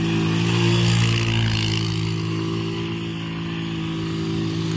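Quad bike (ATV) engine running at fairly steady revs during a sand drift.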